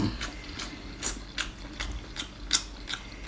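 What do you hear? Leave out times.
Close-miked chewing of a mouthful of octopus.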